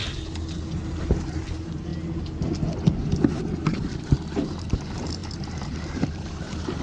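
Irregular knocks and rubbing from a camera being handled and moved, over a steady low hum.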